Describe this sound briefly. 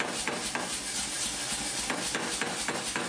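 Mechanical power hammer pounding red-hot steel in rapid, continuous blows, forging a scythe anvil block.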